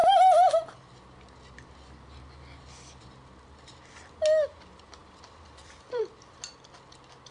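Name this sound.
woman whimpering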